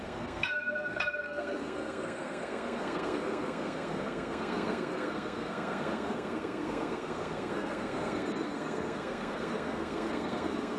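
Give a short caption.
Citadis light-rail tram approaching and passing close by, its wheels and running gear getting louder as it nears.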